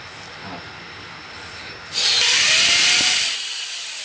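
Corded power drill run against a rendered wall in one burst of about a second and a half, starting about two seconds in.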